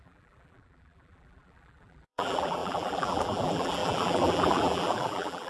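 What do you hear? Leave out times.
Wind and water noise, with wind buffeting the microphone, from fast boats and sailboards on choppy water.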